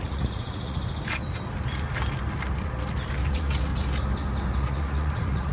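Small songbirds calling. A thin held whistle comes near the start, then scattered chirps, then a fast trill of repeated notes through the second half, all over a steady low rumble with a few faint clicks.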